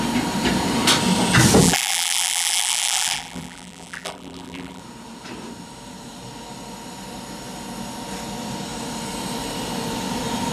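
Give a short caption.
Bridgeport VMC 800/30 XP2 machining center: a few sharp mechanical clicks.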